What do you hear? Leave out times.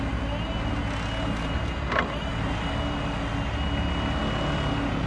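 Excavator's diesel engine running steadily under load while a hydraulic vibratory plate compactor on its arm tamps loose soil.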